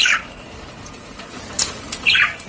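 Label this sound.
budgie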